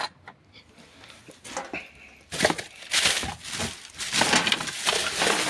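Rummaging through a bin of rubbish: plastic bin bags rustling and crinkling as items are shifted, with a few small knocks early on and continuous louder rustling from about halfway through.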